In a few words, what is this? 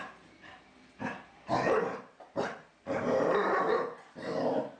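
dog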